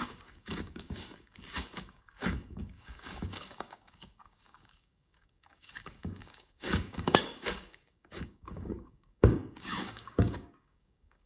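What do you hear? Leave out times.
Hands kneading, folding and pressing a large mass of sticky slime in a glass dish: irregular wet squishes, crackles and sharp clicking snaps as the slime stretches and air pockets pop.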